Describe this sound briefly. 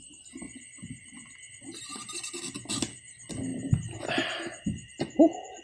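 Hands prying and handling a plastic motorcycle headlight housing: scattered clicks, knocks and plastic rustles.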